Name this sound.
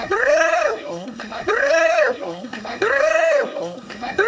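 vocal cry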